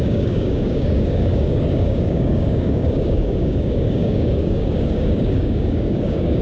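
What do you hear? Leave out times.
Steady, loud rush of airflow buffeting a camera microphone during wingsuit flight, a deep unbroken roar with no distinct tone in it.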